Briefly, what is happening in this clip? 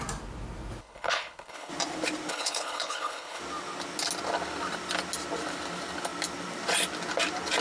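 Screwdriver working the screws out of a vacuum-tube voltmeter's metal cabinet.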